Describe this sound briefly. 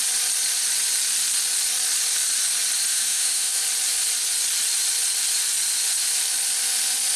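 Angle grinder with a wire wheel scouring old paint off the cast-iron bed of a Hercus 9-inch lathe: a steady motor whine under a high, harsh hiss.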